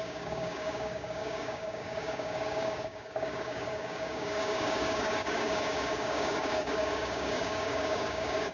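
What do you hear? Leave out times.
Ashford drum carder cranked by hand, its carding drums turning with a steady rubbing whir as viscose fibre is drawn onto the large drum.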